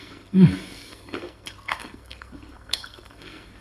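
A person chewing a mouthful of toasted pull-apart bread with melted brie and cranberry, mouth closed, with faint small crunches and wet mouth sounds and a short appreciative "mm" about half a second in.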